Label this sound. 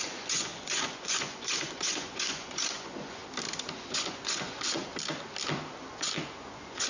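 screwdriver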